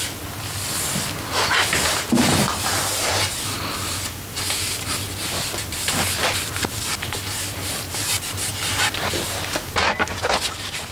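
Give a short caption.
Rag rubbing back and forth over a laminated wooden canoe paddle blade, wiping on finish.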